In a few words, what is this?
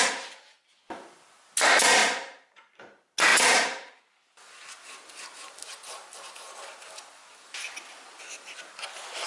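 nail gun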